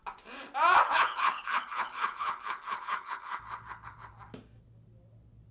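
One person laughing: a quick run of rhythmic ha-ha pulses, loudest about a second in and fading away over about three seconds. It ends with a click, and a low steady hum is left.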